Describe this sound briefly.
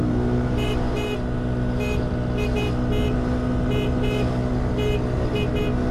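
Honda 160 motorcycle's single-cylinder engine running steadily under way, with wind and road noise.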